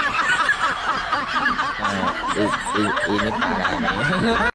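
Laughter from several voices overlapping, snickering and chuckling, which cuts off suddenly near the end.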